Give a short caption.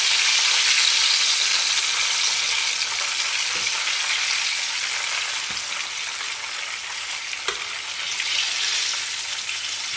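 Blue whiting (verdinhos) frying in a pan of hot oil: a steady sizzle that slowly dies down.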